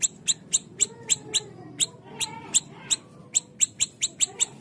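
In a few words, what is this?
bird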